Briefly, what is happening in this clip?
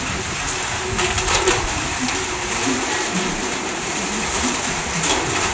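Heavy rain falling steadily, a dense hiss, with sharper taps of drops striking something close by.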